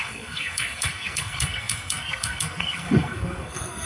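A faint run of short, sharp ticks, about three or four a second for two and a half seconds, followed near the end by a brief thin high whistle.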